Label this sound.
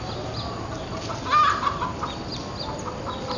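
bird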